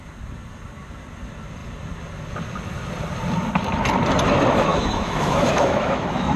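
Miniature railway locomotive rolling toward and over the track, its rumble growing louder and peaking about halfway through, with a few sharp clicks.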